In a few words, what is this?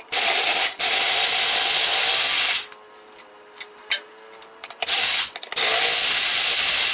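electric drill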